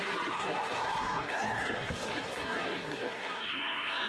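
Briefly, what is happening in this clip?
Pitchside sound at a football match: players shouting and calling to one another over spectators' chatter, many voices overlapping.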